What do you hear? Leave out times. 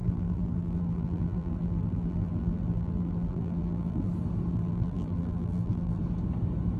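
Cabin noise of a Boeing 737-900 on descent: its CFM56-7B turbofans and the rushing air make a steady low drone with a constant hum.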